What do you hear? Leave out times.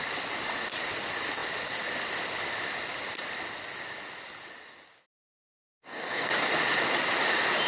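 Steady high-pitched chirring of crickets with a few faint clicks.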